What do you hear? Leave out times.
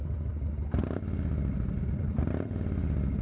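Yamaha XV1600 Wild Star's air-cooled V-twin idling steadily.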